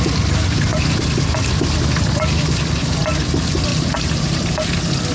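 Stone pestle grinding and mashing ketoprak sauce on a ceramic plate: a wet scraping and squelching, with a sharp clink of stone on ceramic about once a second, over a steady hiss.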